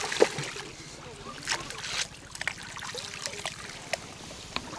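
A hooked silver carp splashing at the surface close to the bank as it is played in, with irregular sharp splashes and knocks.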